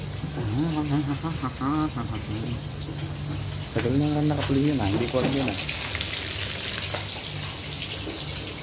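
Food frying in hot oil in a steel wok on a gas burner, a steady crackling sizzle that becomes the main sound from about five and a half seconds in.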